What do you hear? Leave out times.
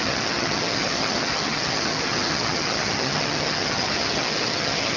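Waterfall cascades rushing.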